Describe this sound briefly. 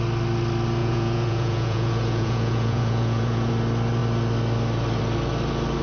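Gravely 52-inch residential zero-turn lawn mower running steadily at high throttle with the blades engaged, cutting tall, wet grass.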